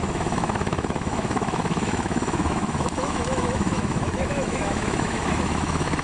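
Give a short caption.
UH-60 Black Hawk helicopter flying low past, its rotor and turbine engines making a loud, steady noise.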